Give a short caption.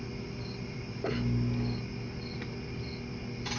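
Microwave oven running with aluminium foil balls arcing inside: a steady hum under a continuous crackling electrical buzz from the sparks and plasma.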